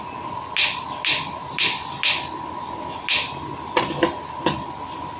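Five sharp clicks, each with a short ringing tail, come about half a second apart from the opened Nikon SB-600 speedlight, followed by three softer knocks as the unit is handled.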